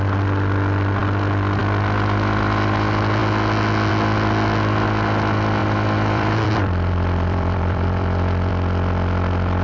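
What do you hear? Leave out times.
Vintage lightweight superbike racing motorcycle engine, recorded onboard, pulling hard under load with the revs climbing slowly through a long corner.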